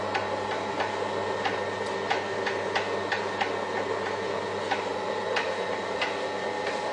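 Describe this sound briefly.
SAP-610 semi-automatic paper punching machine running.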